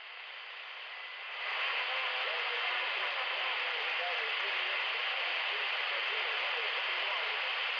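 CB radio receiver's speaker giving out a steady hiss of band noise that gets sharply louder about two seconds in, with a faint, barely readable voice buried under it: a weak distant station heard right at the noise level.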